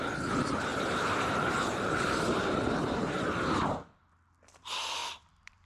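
Propane weed-burner torch running with a steady roar, cut off abruptly about three and a half seconds in. A brief hiss follows about a second later, then faint ticking.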